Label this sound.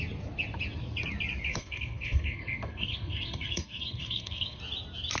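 wire cutters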